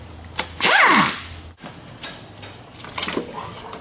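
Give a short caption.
Pneumatic air ratchet run in two short bursts to back out intake manifold bolts, each whine falling in pitch as the tool winds down.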